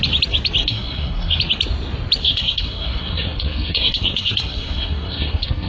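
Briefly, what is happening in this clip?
European goldfinch singing.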